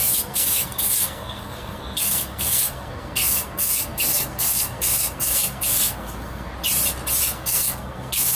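Aerosol can of silver spray paint being sprayed in quick short bursts, a hiss repeating two or three times a second with a few brief pauses.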